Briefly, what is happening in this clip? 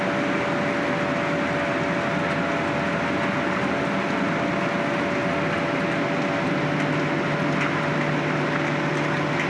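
Heavy rain pouring down on a paved yard and metal sheds, a dense steady hiss, over a steady machine hum with several held tones.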